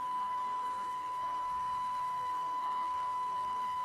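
Broadcast line-up test tone on a news feed's audio circuit: one steady, unbroken beep at a single pitch.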